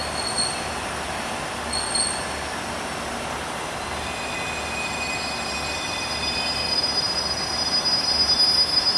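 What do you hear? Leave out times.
JR Central 211 series electric multiple unit rolling into a station and braking to a stop, its running noise steady.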